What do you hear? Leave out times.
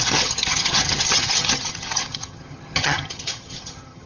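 White plastic model-kit parts on their sprues clicking and rattling inside a crinkling plastic bag as it is handled.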